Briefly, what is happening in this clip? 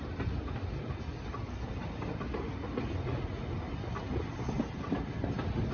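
A moving railway carriage's wheels running along the track, a steady loud rumble heard from an open carriage window.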